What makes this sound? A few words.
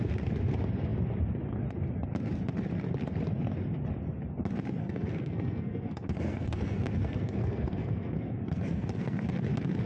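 fireworks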